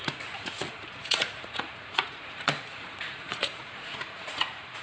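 Fingers picking at and peeling seal stickers on a cardboard camera box, then lifting the box's flaps open: a run of irregular small clicks and taps.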